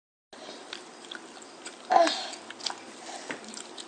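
A seven-month-old baby chewing and mouthing small peach yogurt snacks, with small soft clicks of fingers on a plastic high-chair tray. One short vocal sound comes about two seconds in.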